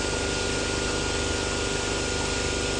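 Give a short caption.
Hypertherm Powermax65 plasma cutter on a CNC table cutting sheet steel: a steady hiss from the arc and air with a constant hum underneath.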